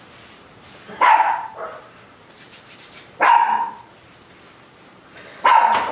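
A pet dog barking three times, single sharp barks spaced about two seconds apart.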